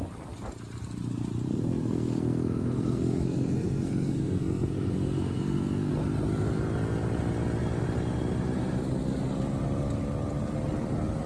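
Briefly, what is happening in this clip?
Motorcycle engine running while riding.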